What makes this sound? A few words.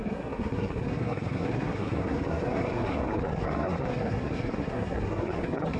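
motorcycle engine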